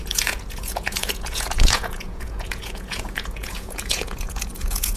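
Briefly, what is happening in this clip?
Pugs biting and chewing raw celery sticks: irregular crunches throughout.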